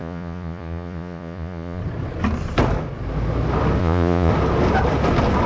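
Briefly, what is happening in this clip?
Snow plow truck on the move, heard from a camera mounted at its front: a steady rush of engine, tyres, plowed snow and wind on the microphone.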